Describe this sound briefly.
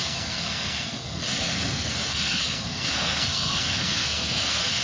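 Small narrow-gauge steam locomotive blowing steam from its open cylinder drain cocks.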